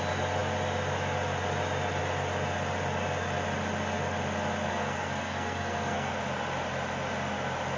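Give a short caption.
2007 Chevy Trailblazer's 4.2-litre straight-six engine idling steadily, warm.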